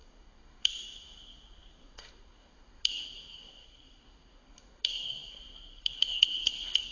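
Chinese opera percussion: a small ringing metal instrument struck singly three times, a couple of seconds apart, then in a quickening run of strikes near the end, each note ringing briefly.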